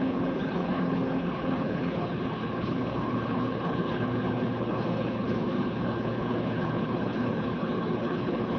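Mumbai Monorail train running, heard from inside the passenger car: a steady rolling hum of the rubber-tyred train on its beam, with several steady whining tones over it.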